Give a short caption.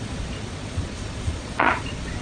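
Serving utensil clinking against a baking dish and plate as baked ziti is dished up.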